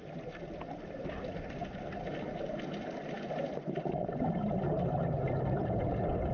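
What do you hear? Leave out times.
Muffled underwater ambience: a steady low rush of water.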